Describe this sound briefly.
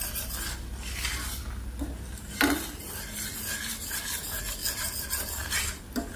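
Metal spoon stirring and scraping thick, reduced milk (khoa) around a steel pan: a soft, steady rasping rub.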